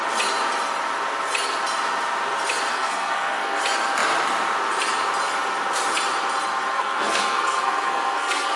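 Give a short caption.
CNC spring coiling machine forming rectangular compression springs from stainless steel wire: a steady whine of several pitches with quick metallic clicks and ticks throughout.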